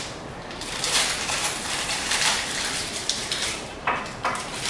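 Crinkly plastic sweet wrapper being opened and unwrapped by hand, rustling and crackling on and off, with a sharp crackle at the start and a couple more about four seconds in.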